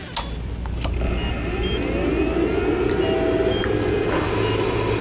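A hospital drama soundtrack: a low drone swells for a few seconds after a couple of small clicks. Near the end a medical equipment alarm breaks in loudly, beeping rapidly at about five beeps a second.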